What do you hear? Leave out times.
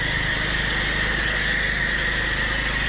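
Böhmer-AG WX3800K portable petrol generator running with a steady hum.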